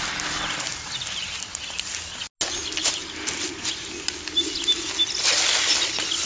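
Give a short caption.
Outdoor field ambience.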